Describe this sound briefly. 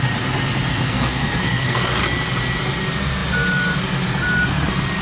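Komatsu D31P crawler bulldozer's diesel engine running steadily as it pushes dirt.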